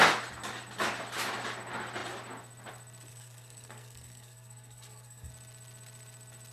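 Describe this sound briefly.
A Bouvier des Flandres dog crunching hard treats.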